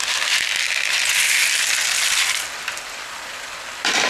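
Black beans tipped out of a plastic colander into a pot of vegetables and tomatoes: a rush of many small clicks as they slide and drop in, lasting about two and a half seconds before it dies away.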